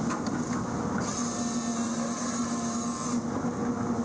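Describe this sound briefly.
A heavy machine's engine and hydraulics run steadily and loudly under load as a hydraulic grapple saw works logs.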